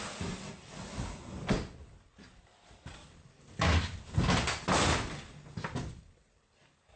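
A run of hard wooden knocks and bangs from doors or furniture being handled, with a single knock about one and a half seconds in and a cluster of loud knocks around three and a half to four and a half seconds in.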